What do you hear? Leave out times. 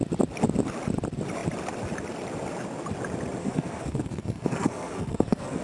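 Wind buffeting the microphone in a low, steady rumble, broken by frequent irregular thumps from the walker's footsteps on sand.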